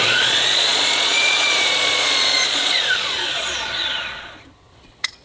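DeWalt 12-inch sliding compound miter saw fitted with a Diablo 44-tooth blade, switched on and whining up to speed, crosscutting a maple 1x3, then switched off and winding down with a falling whine over a second or two. A single sharp click follows near the end.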